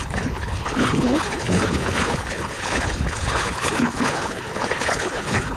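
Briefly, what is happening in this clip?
Water splashing and slapping against the hull of a Sea-Doo Trophy fishing jet ski, with a hooked sailfish splashing alongside.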